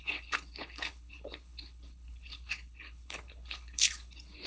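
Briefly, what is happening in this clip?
Close-up chewing of tender pork from sinigang soup.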